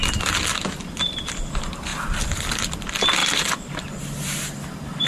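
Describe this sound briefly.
Clear plastic zip-lock bag crinkling and rustling in bursts as it is handled and filled with fish pieces and other ingredients.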